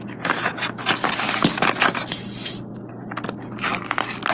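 Crinkling, crackling and tearing of a Littlest Pet Shop mini toy's plastic blister pack and card backing as it is pried open by hand, with irregular sharp clicks and a louder rustle near the end.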